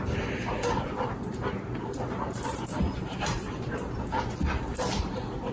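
Two Labrador retrievers play-wrestling on a hard floor: soft panting and quiet mouthing and scuffling, with a single stronger thump about five seconds in.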